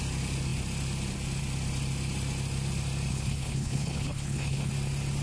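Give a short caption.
Motorcycle tricycle's engine running steadily.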